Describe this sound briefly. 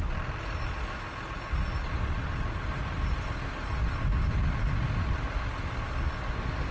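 Heavy diesel engines of a John Deere 6215R tractor and a recovery truck running during a mud recovery.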